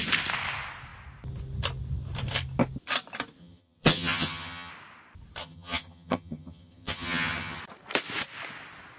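Suppressed 300 Winchester Magnum bolt-action rifle firing: two sharp shots about four seconds apart, each followed by a long fading echo, then two duller reports about a second apart, also with long echoing tails.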